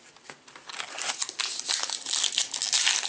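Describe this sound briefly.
Trading-card pack wrapper crinkling as it is torn open by hand.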